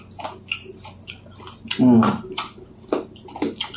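Close-miked eating: chewing of fried pork belly and rice, heard as a quick scatter of short wet mouth clicks and smacks, with a short voiced hum about two seconds in.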